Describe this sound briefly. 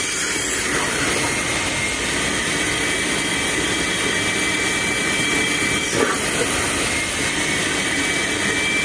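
Wet-and-dry vacuum spray-extraction machine running steadily at full suction through a hose and flat upholstery nozzle dragged across a flood-soaked fabric car seat, pulling out water and dirt.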